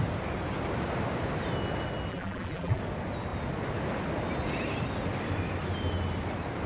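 Seaside ambience: a steady wash of waves and wind along a stone quay, with a few faint, short high bird calls and a soft thump just at the start.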